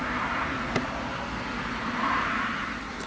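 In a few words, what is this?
car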